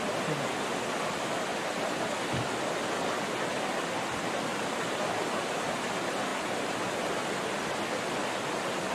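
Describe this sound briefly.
Waterfall pouring onto rocks and a shallow pool, a steady, unbroken rush of falling water.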